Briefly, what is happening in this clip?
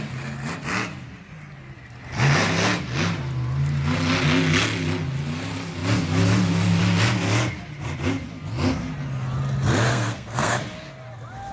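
Monster truck engine revving hard over and over, its pitch climbing and falling, with short drops between the bursts of throttle.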